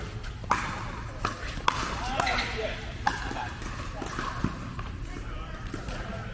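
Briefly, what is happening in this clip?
Pickleball paddles striking a plastic ball.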